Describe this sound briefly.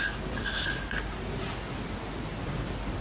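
Pink plastic spatula scraping makeup out of a small jar.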